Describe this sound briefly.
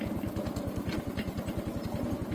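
Engine of a ride-on backyard railroad locomotive running steadily as the train travels along the track, with scattered clicks over it.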